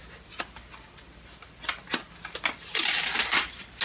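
Paper sticker label being handled, with a few light ticks, then a short crackly rustle about three seconds in as its backing sheet is peeled off.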